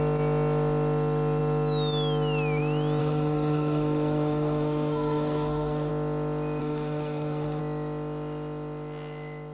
Kaliningrad, Russia, electromagnetic field under the bridge
standing under the bridge with electromagnetic antenna and listening to the traffic above